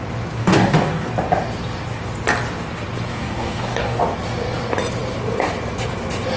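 Chef's knife dicing firm apples on a wooden cutting board: irregular sharp knocks of the blade on the board, with a short cluster of louder cuts about a second in and single strikes a second or more apart after that.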